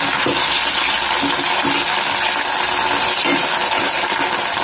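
Potato wedges sizzling steadily in hot mustard oil in a metal kadhai while a metal spoon stirs them. The spoon scrapes and clinks against the pan a few times.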